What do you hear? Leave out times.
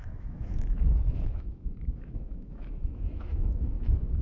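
Wind buffeting the microphone.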